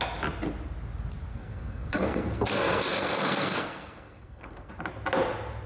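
Ratchet with a 10 mm socket backing out the shroud bolts on a Craftsman 917 lawn tractor: scattered clicks and knocks, then a run of fast ratcheting about two seconds in that lasts over a second, and another short burst near the end.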